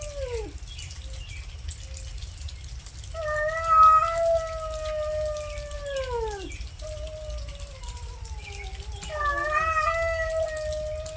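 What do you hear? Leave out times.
Two cats in a standoff, yowling at each other.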